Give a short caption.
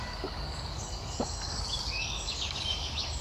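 Several songbirds singing, with repeated trills and chirps, over a steady low background rumble.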